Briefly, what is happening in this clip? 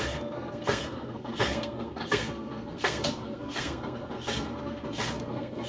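Peerless power hacksaw cutting a 1¼-inch ductile iron round with a 14 TPI blade.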